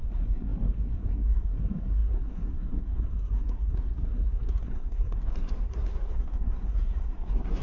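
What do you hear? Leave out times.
Toyota Land Cruiser 70's 1HZ straight-six diesel engine running steadily under way on a dirt forest road.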